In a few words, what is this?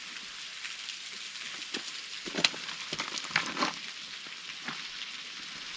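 footsteps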